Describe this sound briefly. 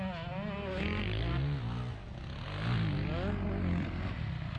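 Motocross dirt bike engines revving on the track, the pitch climbing and dropping again and again as the riders work the throttle through jumps and corners, at times with more than one bike heard at once.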